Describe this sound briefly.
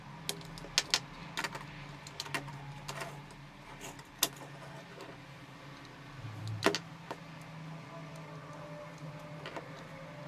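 Scattered small clicks and taps of metal tweezers and plastic parts as a Nikon speedlight flash is taken apart by hand.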